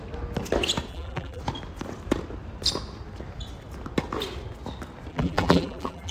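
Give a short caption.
Tennis rally.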